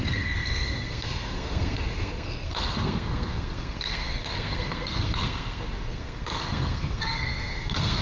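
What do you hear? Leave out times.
Badminton rackets striking shuttlecocks across several courts at once.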